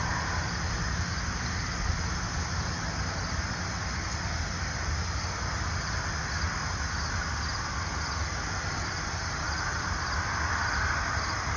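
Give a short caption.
Late-summer dawn insect chorus, crickets and the like chirring steadily, over a low steady rumble.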